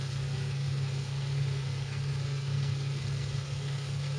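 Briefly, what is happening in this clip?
New Holland CX8090 combine harvester running steadily as it cuts barley, a constant low drone that grows gradually louder as the machine comes closer.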